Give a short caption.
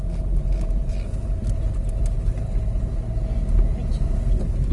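Car driving on a gravel dirt track, heard from inside the cabin: a steady low rumble of engine and tyres with a steady whine over it, and scattered light ticks of gravel under the tyres.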